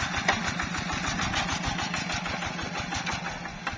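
Yanmar hand tractor's single-cylinder diesel engine running with a steady, rapid firing beat while the machine works in deep swamp mud; the sound fades somewhat near the end.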